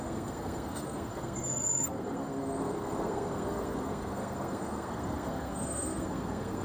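Steady street traffic noise: the low rumble of road vehicles passing, with a faint engine hum coming in about two and a half seconds in.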